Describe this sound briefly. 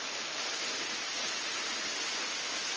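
Small waterfall pouring steadily down a rock face and splashing onto the rocks and pool below, a constant, even rush of water.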